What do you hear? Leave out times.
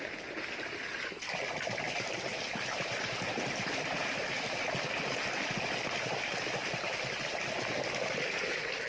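Water pouring and trickling steadily as a knapsack sprayer tank is filled.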